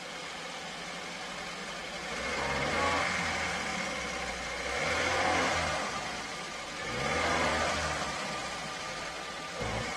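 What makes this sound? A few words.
car engine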